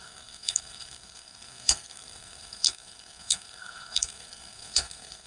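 Twosun TS200 slip joint knife worked open and shut by hand: the blade tang snaps against the titanium backspring with its steel stop pin, a sharp click each time, about seven in all and twice a quick double click. This is the knife's 'walk and talk', the snap of the spring as the blade opens and closes.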